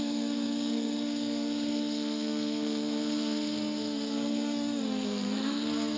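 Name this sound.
drone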